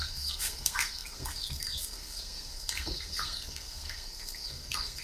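Birds chirping over and over in short, falling chirps, together with small splashes and knocks of hands washing a raw green mango in a steel bowl of water.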